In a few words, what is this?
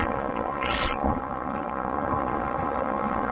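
water splashing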